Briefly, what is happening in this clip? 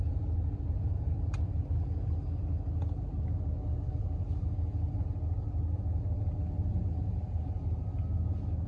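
Steady low rumble inside the cab of a 2021 Ram 1500 pickup.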